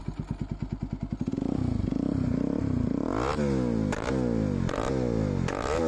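Bajaj Pulsar NS200 single-cylinder engine with an aftermarket Akrapovic-copy exhaust. It fires up into a fast pulsing idle for under two seconds, then is revved loudly in repeated blips about once a second. Each blip ends in a sharp pop as the revs fall: the afterfire the owner calls flame shots.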